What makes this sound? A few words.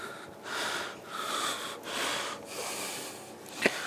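breathing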